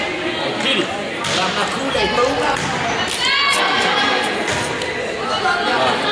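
Volleyball being bounced and struck during a serve and rally: a few sharp smacks that echo around the gym, over spectators' chatter, with a loud call from a voice a little past the middle.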